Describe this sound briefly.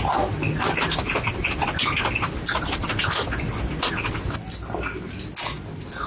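Close-miked chewing of crispy fried anchovies, a faint run of small crisp crunches.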